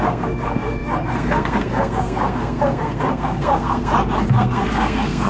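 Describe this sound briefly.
A steak knife sawing back and forth through a strip of tough leather in quick, regular rasping strokes. The blade is making slow progress through the leather.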